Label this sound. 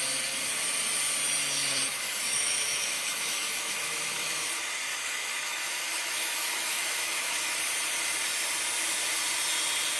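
angle grinder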